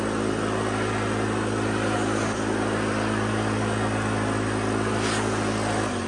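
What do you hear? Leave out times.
Small petrol engine of a garden power tool running at a high, steady speed.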